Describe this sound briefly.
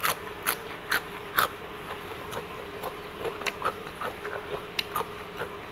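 Close-up mouth sounds of a person chewing and biting food.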